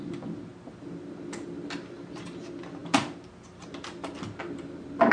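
Small clicks and taps of hands handling a laptop motherboard and its plastic chassis, with a sharp click about three seconds in and a louder clatter near the end, over a low steady hum.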